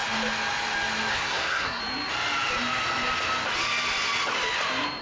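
Cordless drill driving a screw through a wooden crosspiece into a grill-cart leg, the motor running in a few long pulls with its whine sagging slightly under load. The loudest pull comes about four seconds in, and the drill stops near the end.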